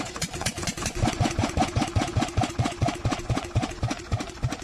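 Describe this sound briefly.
Old single-cylinder stationary diesel engine, a Petter, running with a steady, rapid chugging of evenly spaced firing beats.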